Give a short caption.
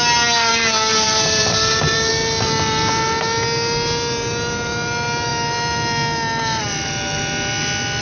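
The small electric motor and propeller of a WLtoys F959S Sky King foam RC plane buzzing steadily in flight.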